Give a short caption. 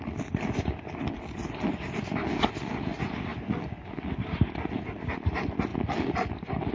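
A dog panting close to the microphone, with footsteps crunching in snow and scattered clicks of the camera being handled.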